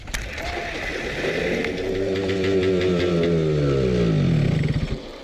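Several sharp impacts as a two-stroke scooter strikes a deer and goes down. The scooter's engine then keeps running, its pitch slowly sagging, and cuts out about four and a half seconds in.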